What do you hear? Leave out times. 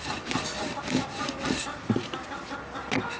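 Chickens calling a few times.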